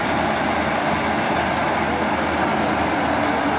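KS 9300 combine harvester with a Super Straw System attachment running at work: a steady, loud drone of its engine and threshing machinery that holds even, with no changes.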